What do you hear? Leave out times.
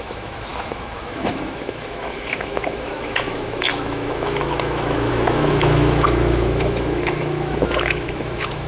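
Close-miked mukbang eating sounds: chewing rice and fried dried fish with lip smacks and many short, sharp mouth clicks.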